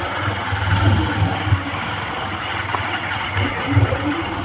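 Motorcycle riding along a dirt road: the engine runs steadily under wind rush and road noise, with uneven low rumbling throughout.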